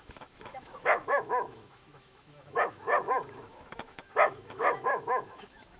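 A dog barking in three quick bursts: three barks, then three, then four.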